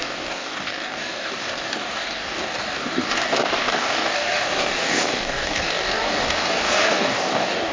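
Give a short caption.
4WD vehicle engine running at low speed as it crawls down a rough, narrow track, with scattered knocks and clunks.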